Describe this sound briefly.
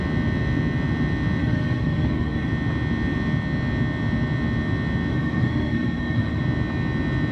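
Cabin noise in a Boeing 737-800 climbing after takeoff: its CFM56-7B turbofan engines running steadily, a low rumble with a high whine held at one pitch.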